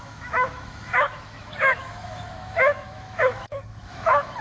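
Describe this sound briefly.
A dog barks repeatedly at a drone flying overhead.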